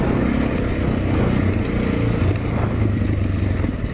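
Suzuki DR650's single-cylinder engine running as the bike rides along a gravel track. About three and a half seconds in it settles into a slower, even thumping as the throttle eases off.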